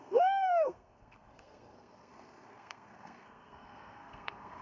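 A single short, loud, high-pitched yell, about half a second long just after the start, its pitch rising and then falling: a cheer for a landed skateboard trick. After it comes steady background noise with a few faint clicks.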